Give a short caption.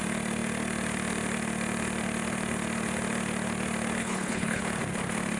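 Go-kart's small engine running hard and steadily, heard from on board the kart.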